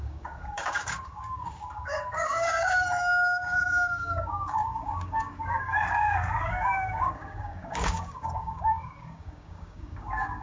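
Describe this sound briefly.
Rooster crowing several times, long pitched calls with pauses between them.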